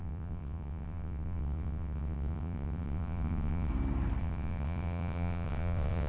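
Three Mi-35 attack helicopters, twin-turboshaft machines, flying past in formation: rapid rotor chop and engine noise that grows louder as they come closer, with a faint high whine above it.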